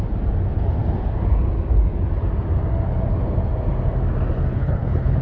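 A steady low engine rumble, with a faint steady hum coming in clearer about halfway through.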